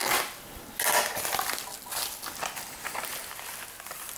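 Plastic bubble mailer crinkling as it is opened: two loud crackles about a second apart, then softer scattered crinkling.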